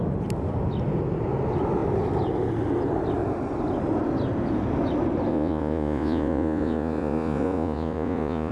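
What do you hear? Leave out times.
Boeing 737-400 jet engines (CFM56-3 turbofans) at takeoff thrust as the airliner climbs away, a loud, steady, rumbling roar.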